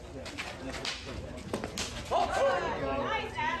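A few sharp clacks of fighting sticks striking in a short-stick sparring exchange, followed by a raised voice calling out for the last second and a half.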